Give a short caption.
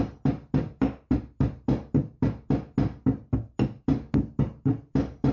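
Pestle pounding peppercorns in a ceramic mortar.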